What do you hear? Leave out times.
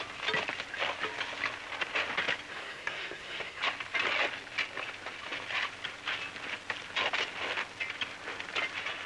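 Irregular knocks, chops and scrapes of hand tools (axes, picks and shovels) cutting wood and digging into earth and rock, from several workers at once.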